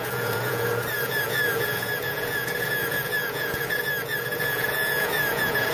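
Stick-welding arc from a homemade car-alternator DC welder burning on a steel shovel: a steady crackling hiss, with a short, high squeak repeating about three times a second.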